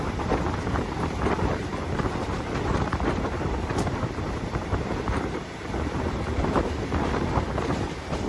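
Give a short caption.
A train under way behind ALCo WDG3A diesel locomotives, heard as a steady low rumble of engines and wheels under heavy wind buffeting on the microphone.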